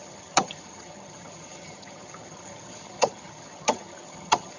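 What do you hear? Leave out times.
A hand tool's blade chopping into a wooden log to hollow out a canoe hull.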